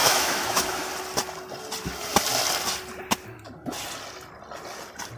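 Pond water splashing and churning from a dive, loudest at first and dying down over a few seconds, with a few sharp slaps of water.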